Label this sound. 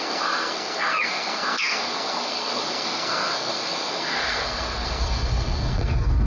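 crow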